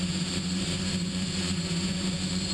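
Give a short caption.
Hexacopter's six Tiger MT2814 brushless motors and 11-inch carbon propellers running steadily in flight, a constant hum heard from a camera mounted on the frame.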